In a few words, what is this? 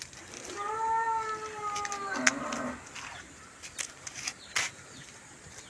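farm animal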